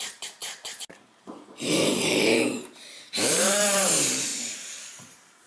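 A person's voice making vocal effects: a quick, even run of short clipped sounds at the start, a rough snore-like growl about one and a half seconds in, then a long roar that rises and falls in pitch around three and a half seconds in.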